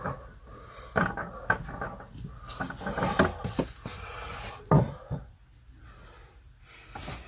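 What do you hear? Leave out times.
Handling noises on a weathered wooden board: rubbing and irregular knocks and taps as window screen is pressed onto the wood and an aerosol can of spray glue is picked up and moved.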